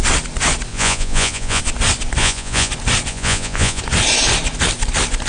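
Gua sha tool scraping over the skin on the back of the shoulder in quick repeated strokes, about five a second, with one longer stroke a little after halfway.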